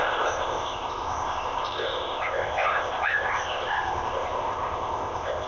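Dogs at a boarding kennel barking, overlapping barks with no pause.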